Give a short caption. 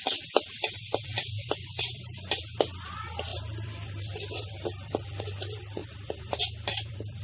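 Metal spatula clacking and scraping against a steel wok while tiny dried shrimp (udang rebon) and sautéed garlic, shallot and chilli are stir-fried, over a steady hiss of frying.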